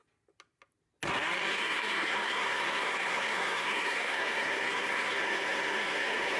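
Countertop blender switched on, starting suddenly about half a second in and running at a steady speed as it purees chunks of apple and orange.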